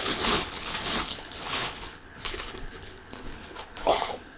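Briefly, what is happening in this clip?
Thin plastic bag crinkling and rustling as a mixer grinder's motor unit is pulled out of it and handled, in irregular bursts with a few sharper crackles.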